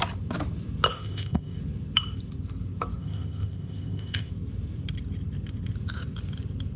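Scattered light metallic clicks and clinks as a steel hose clamp with safety wire is handled and slipped around a new motorcycle oil filter. A steady low hum runs underneath.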